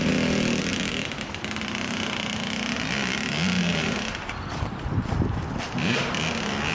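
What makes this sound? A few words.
dirt bike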